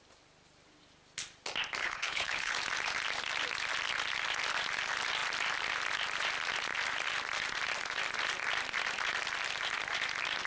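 A theatre audience applauding: after about a second and a half of near silence the clapping starts suddenly and keeps up steadily, marking the end of a scene.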